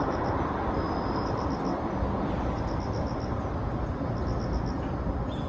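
Crickets chirping in short high trills of four or five pulses, repeating about every second and a half, over a low rumble that slowly fades as a passing train recedes.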